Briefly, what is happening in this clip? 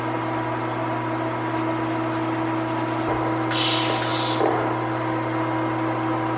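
TIG welding tacks.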